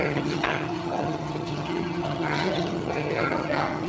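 People's voices talking in the background, with one sharp knock about half a second in over a steady low hum.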